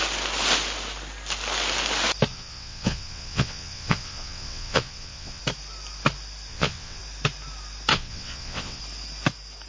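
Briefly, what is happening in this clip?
Bamboo pole jabbed again and again into packed earth to dig a pit.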